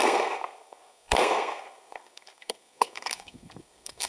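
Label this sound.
pistol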